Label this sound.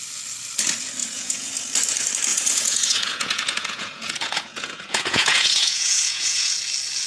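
toy train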